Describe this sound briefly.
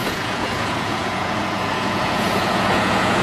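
Passenger train coaches rolling past at speed, steel wheels clattering over the rail joints.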